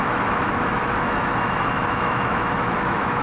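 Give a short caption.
Tobu 30000 series electric train running at a steady speed, heard from inside the car: a constant rumble of wheels on rail with a steady hum at an unchanging pitch.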